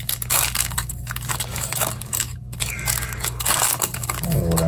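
Foil Yu-Gi-Oh! booster pack wrapper crinkling and being torn open by hand, in a run of crackles and rips with the loudest tear a little before four seconds in.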